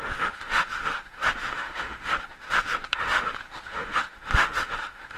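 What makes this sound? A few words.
footsteps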